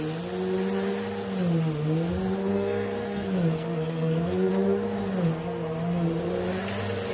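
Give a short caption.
Bissell Helix Turbo upright vacuum running on carpet.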